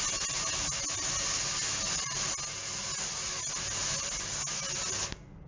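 Ultrasonic cleaning tank running: the water cavitating under the ultrasound gives a loud, steady hiss with faint steady tones under it. It cuts off suddenly about five seconds in.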